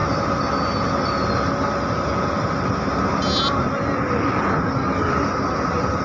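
Steady engine and road noise inside a moving bus, an even rumble that does not rise or fall. A brief high-pitched beep sounds about halfway through.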